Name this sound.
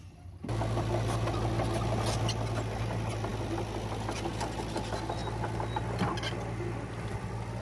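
heavy machinery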